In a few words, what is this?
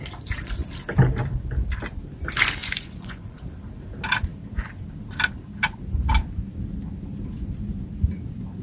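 clicks and drips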